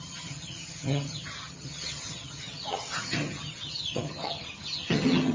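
Chickens clucking, with short, quick high calls throughout and one louder, longer call about four and a half seconds in.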